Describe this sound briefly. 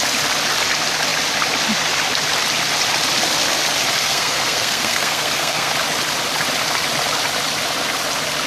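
Hot spring water running steadily over travertine terraces, an even, unbroken rushing sound.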